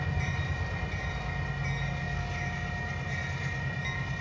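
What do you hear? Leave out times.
Amtrak diesel locomotive with its train running by.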